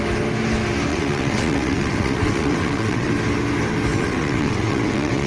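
Motorboat engine running steadily at speed, a constant hum under a broad rush of wind and water noise.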